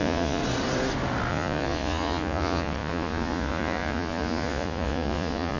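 Motorcycle engines running in a steady drone whose pitch wavers up and down.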